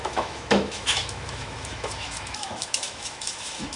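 Dogs shuffling about on a tiled floor as they are petted: scattered light clicks and taps over a low steady rumble that fades out a little over halfway through.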